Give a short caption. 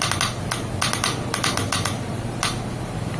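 Buttons of a handheld plastic remote control clicking as they are pressed, in quick runs of several presses with short pauses between, over a faint steady hum.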